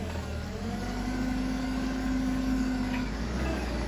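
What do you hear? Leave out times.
Forklift's Nissan K25 four-cylinder engine running, revving up and down again and again as the paper roll clamp's hydraulics are worked.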